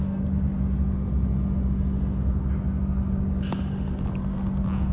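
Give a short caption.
Steady low hum and rumble of a large indoor hall's room tone.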